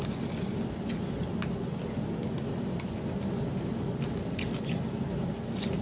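A person chewing a mouthful of fast-food burger: scattered soft mouth clicks over a steady low hum.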